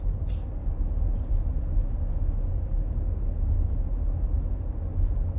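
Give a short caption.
Steady low road rumble of a moving car, heard from inside the cabin.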